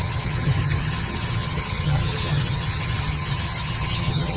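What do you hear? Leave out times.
Engraving machine's spindle motor running with a steady hum as the cutter engraves letters into a tag plate, with uneven low rumbling that comes and goes.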